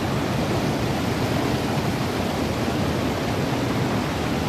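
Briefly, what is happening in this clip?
Fast-flowing river rushing over rocks.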